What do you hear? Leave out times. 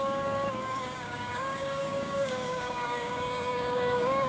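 Small electric motor of a DEERC RC boat whining at high pitch.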